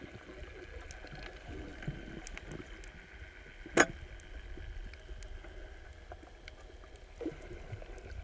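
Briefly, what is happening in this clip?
Muffled underwater noise heard through a submerged camera: low rumble and water movement with scattered clicks.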